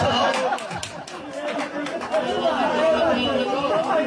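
Chatter: several voices talking over one another, with a laugh at the start.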